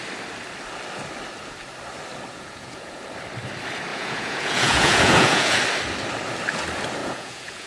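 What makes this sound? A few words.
ocean waves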